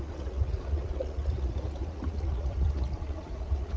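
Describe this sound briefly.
Small woodland stream trickling and running, under an irregular low rumble on the microphone.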